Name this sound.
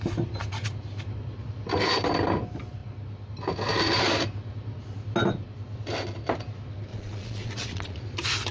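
spray bottle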